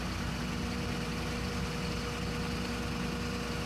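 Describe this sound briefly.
Fire truck turntable ladder in operation: the truck's engine runs steadily with a constant hum while the ladder is moved.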